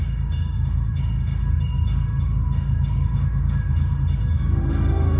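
Grade-crossing warning bells ringing at about three strokes a second over the deep rumble of an approaching Union Pacific GE C45ACCTE diesel locomotive. Near the end the locomotive's air horn begins to sound.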